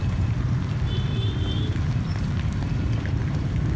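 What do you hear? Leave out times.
Sticky-rice-coated chicken drumsticks deep-frying in a pot of hot oil, sizzling and crackling steadily, over a low steady rumble.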